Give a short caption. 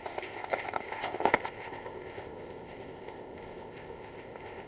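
Bicycle rolling on a rough asphalt road: steady tyre and road noise.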